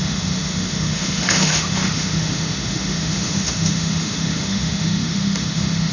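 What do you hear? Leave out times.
Water sloshing and trickling as a baby monkey swims and paddles in a shallow pool, with a few brief splashes.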